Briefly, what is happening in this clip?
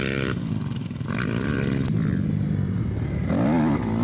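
Motocross dirt bike engines revving hard, the pitch climbing and dropping over and over as the riders open the throttle, shift and back off around the track. Several bikes are heard, growing louder and fading as they pass.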